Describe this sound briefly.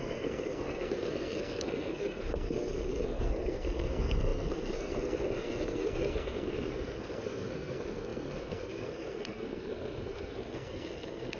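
Water gushing out of a pipe and splashing into the canal.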